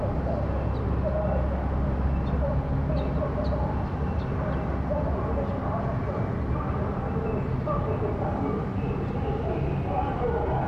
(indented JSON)
{
  "date": "2011-07-21 03:50:00",
  "description": "Pajaros, moto y avion publicitario, Tucuman, Argentina, WLD",
  "latitude": "-26.83",
  "longitude": "-65.24",
  "altitude": "442",
  "timezone": "America/Argentina/Tucuman"
}